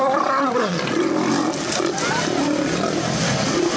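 Several male lions fighting, growling and roaring over one another without a break, the growls rising and falling in pitch.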